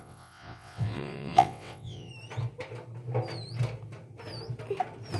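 LG front-loading washing machine in its rinse cycle: a low, pulsing hum as the drum turns, with scattered knocks and clicks and several short, high squeaks.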